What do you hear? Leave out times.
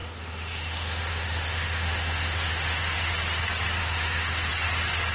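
Food frying in a hot pan, a steady loud sizzle over a low steady rumble.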